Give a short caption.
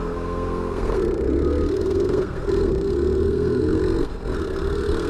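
Small pit bike engine accelerating hard, its pitch climbing in each gear.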